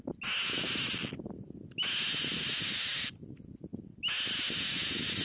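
Black-winged kite at the nest giving three long, harsh, hissing screams, each a second or more, over a low rustling.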